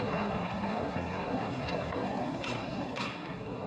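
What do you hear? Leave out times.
Town street ambience.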